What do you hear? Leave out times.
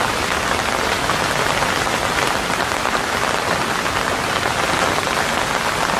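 Steady rain falling: an even, unbroken hiss with many small individual drop ticks through it.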